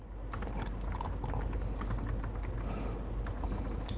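Typing on a computer keyboard: a steady run of irregular key clicks as text is typed into a form field.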